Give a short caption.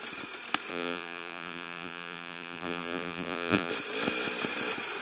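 Dirt bike engine labouring at low revs up a steep, rocky climb, revving up briefly a few times, with frequent knocks and clatters from the bike over rock.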